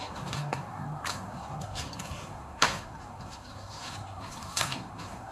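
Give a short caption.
Pages of a picture book being turned and handled: a few short paper rustles and flicks.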